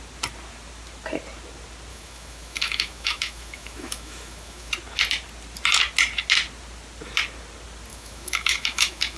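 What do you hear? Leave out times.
Choke tube being screwed tight into the muzzle of a Winchester SX3 20-gauge shotgun: faint, irregular metallic clicks and ticks, coming in small bunches.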